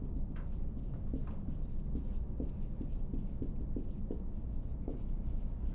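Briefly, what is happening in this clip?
Someone writing by hand.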